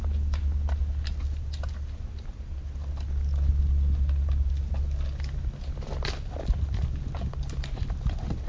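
Horses walking on a rocky dirt trail, their hooves giving irregular clip-clop knocks, over a steady low rumble.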